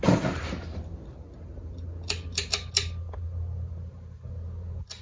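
Hampton Bay St. Augustine II ceiling fan's motor humming steadily. Sharp clicks come in a quick cluster about two seconds in and twice more near the end: the pull-chain switch being pulled to change the fan from low to medium speed.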